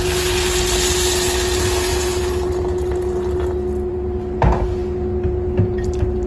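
Boiling water poured from an electric kettle into a pot of sautéed rice, hissing on the hot pan for a couple of seconds before settling. A single knock comes about four seconds in, over a steady low hum.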